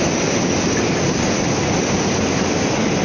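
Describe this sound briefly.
Bank of large belt-driven exhaust fans in a tunnel-ventilated broiler house running steadily: a loud, even rush of moving air, with a faint high steady tone above it.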